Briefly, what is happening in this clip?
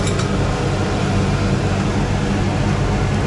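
Meat patties and sausages sizzling on a street-food grill under a steady fan-like hum, with a few sharp clicks of a metal spatula on the grill.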